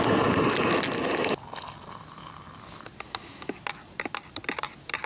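Gas camping stove burner running with a loud, steady roar that cuts off abruptly about one and a half seconds in, followed by scattered light clicks and taps.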